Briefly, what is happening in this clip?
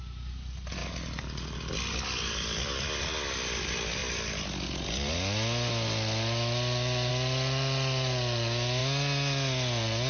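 Chainsaw cutting into a grevillea trunk during felling. It starts with a low steady run.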